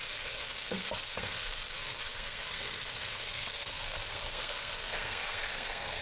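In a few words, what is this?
frying food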